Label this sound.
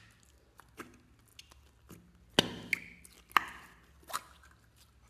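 slime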